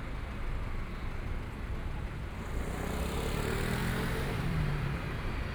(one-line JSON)
{"title": "Arts Park - Taipei EXPO Park - Walking through the park", "date": "2014-02-16 20:55:00", "description": "Walking through the park, Many tourists, Aircraft flying through, Traffic Sound\nBinaural recordings, Please turn up the volume a little\nZoom H4n+ Soundman OKM II", "latitude": "25.07", "longitude": "121.53", "timezone": "Asia/Taipei"}